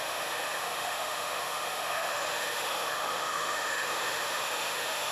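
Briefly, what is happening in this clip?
A handheld hair dryer runs steadily, blowing fluid acrylic paint out across a canvas. Its rushing sound changes in tone several times.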